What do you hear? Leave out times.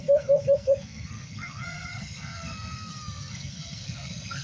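A Bluetooth speaker plays a recorded alimukon call as a lure.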